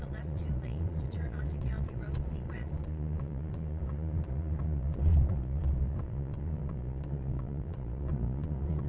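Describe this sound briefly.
Steady road and engine rumble of a car being driven, heard from inside the cabin, with a faint regular ticking throughout.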